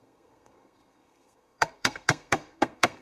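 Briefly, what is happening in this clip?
Light hammer taps in quick bursts of several at a time, with pauses between, driving a transmission shaft of a 1972 Yamaha DT2 250MX down into its bearing in the crankcase until it seats.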